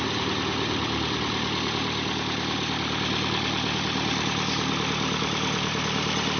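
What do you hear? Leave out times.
Diesel engine of a Yanmar combine rice harvester running.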